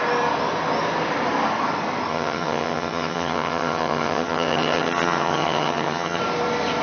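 Steady noise of vehicles passing by, with no speech.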